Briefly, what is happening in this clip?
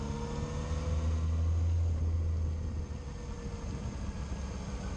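Yamaha Fazer motorcycle riding on a wet road.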